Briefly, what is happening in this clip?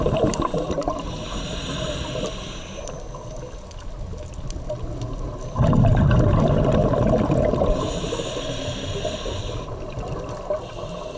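Scuba diver breathing through a regulator underwater: short hissing inhalations through the demand valve alternate with louder rumbling bursts of exhaled bubbles, about four breaths in all.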